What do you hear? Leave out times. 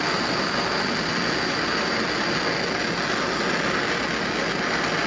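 Handheld gas torch burning with a steady hiss, its flame held on a copper cable lug to heat it for soldering.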